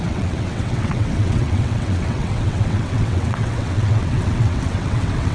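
Heavy rain falling steadily onto a flooded paved driveway, an even hiss. A single brief click sounds about three seconds in.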